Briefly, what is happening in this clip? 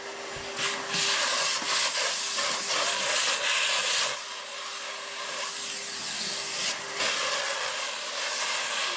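Shop-Vac Quiet Series 5-gallon wet/dry vacuum running: a steady motor tone under a rush of air that swells and eases as the nozzle is worked over a tile floor.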